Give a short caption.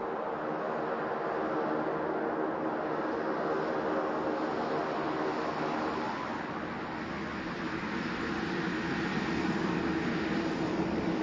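Beechcraft Super King Air 350's twin turboprop engines and propellers at high power on departure.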